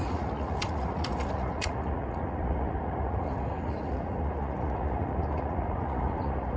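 Steady low outdoor background noise, with a few sharp clicks, the loudest about one and a half seconds in.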